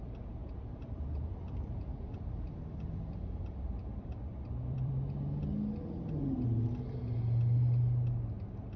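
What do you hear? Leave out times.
Car cabin rumble while the car idles at a traffic light, with a turn-signal indicator ticking steadily.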